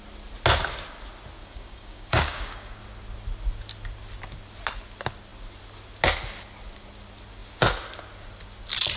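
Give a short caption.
Hatchet chopping into a standing tree trunk: six hard, irregularly spaced blows, with a few lighter knocks between them.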